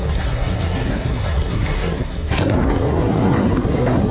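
Wind buffeting the microphone over the sound of a gravel bike's tyres rolling on a dirt fire road. About halfway through the ride turns rougher and louder, with a run of short knocks and clatter.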